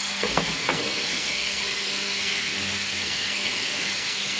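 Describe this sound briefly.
Vertical band sawmill running steadily, its blade sawing through a log fed on a carriage. The bright cutting hiss comes and goes in two passes, each ending with a short clatter.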